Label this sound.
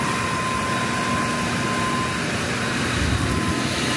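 tractor engine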